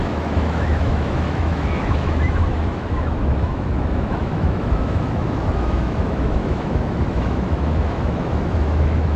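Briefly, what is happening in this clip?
Waves washing onto a beach in a steady rush, with wind noise on the microphone.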